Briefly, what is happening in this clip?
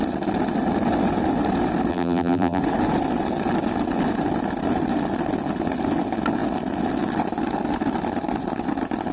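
Dozens of plastic cap-gun ring caps going off on hot grill charcoal.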